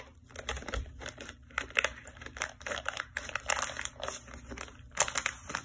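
Scissors cutting open a vacuum-sealed plastic bag, the thin plastic crinkling in short, irregular crackles.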